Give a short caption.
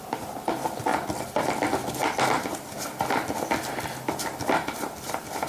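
Hands gripping and turning a sisal-rope-wrapped cat scratching post to screw it onto its plush-covered lower post: a steady run of irregular scratchy rustles and small clicks, with a few louder knocks along the way.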